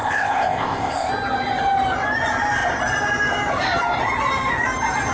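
A flock of chickens: several roosters crowing over one another in long, overlapping calls, with hens clucking.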